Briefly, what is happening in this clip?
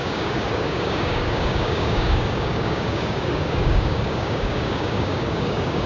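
Surf from typhoon swell breaking and washing on a sandy beach, a steady rush of waves.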